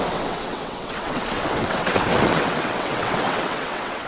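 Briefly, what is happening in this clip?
Sea surf washing in.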